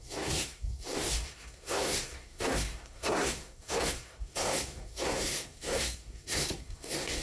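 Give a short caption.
Straw hand broom (a traditional çalı süpürgesi) sweeping a carpet.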